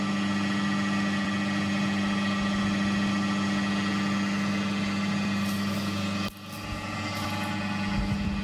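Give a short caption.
Manure-processing fermentation machine running, its motor turning a spiral mixing blade through chicken manure.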